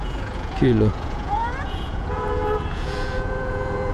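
Vehicle horns honking in street traffic over the steady rumble of a motorcycle's engine and road noise. A short horn sounds about two and a half seconds in, then a longer held horn starts near the end.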